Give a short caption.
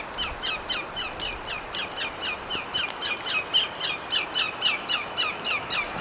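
Campfire crackling with a steady hiss and sharp pops.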